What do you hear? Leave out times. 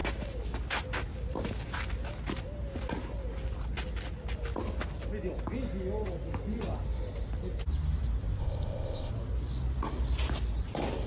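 Tennis rally on a clay court.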